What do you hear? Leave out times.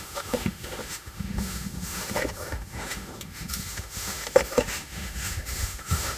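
Long thin wooden rolling pin tapping and rolling over flatbread dough on a round board, a series of light scattered knocks.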